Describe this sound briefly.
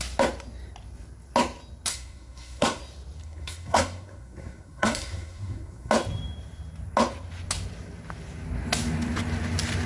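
Machete blade chopping into a log.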